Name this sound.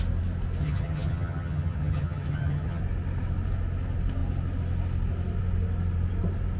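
plastic bag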